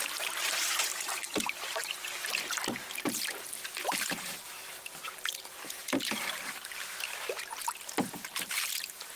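Wooden canoe paddle stirring and dipping in calm lake water, making a whirlpool: irregular small splashes, drips and swirls every second or so.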